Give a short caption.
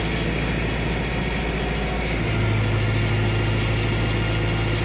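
Small tractor's diesel engine running steadily while it turns the PTO shaft driving a rice and wheat thresher.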